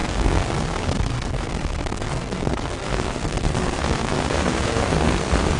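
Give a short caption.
A loud, even wall of noise from dozens of overlaid, sped-up copies of the same meme clip playing at once, so that no single sound can be picked out.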